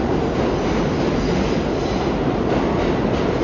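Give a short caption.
Subway train running through an underground station: a steady rumble of wheels on rail that slowly fades.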